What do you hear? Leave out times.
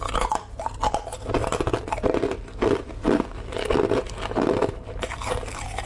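Hard clear ice chunks being bitten and chewed, a steady run of sharp crunches and cracks of ice breaking between the teeth.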